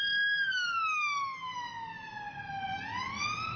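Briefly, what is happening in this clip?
Police car siren sounding a slow wail.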